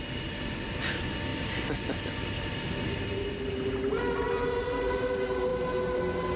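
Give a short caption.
Helicopter running, heard as a steady noise inside its cabin.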